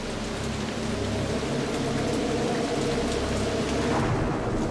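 Heavy rain with a long roll of thunder that builds and peaks about three and a half to four and a half seconds in.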